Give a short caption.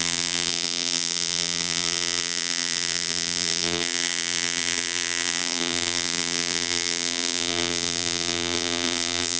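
Light clicks and knocks of steel parts handled on a belt grinder's work rest.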